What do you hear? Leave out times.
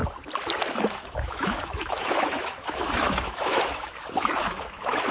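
Water splashing and sloshing in repeated surges as a person swims, with some wind on the microphone.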